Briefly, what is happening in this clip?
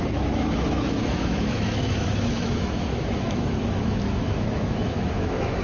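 Street traffic noise: a steady run of motor vehicle engine and road noise.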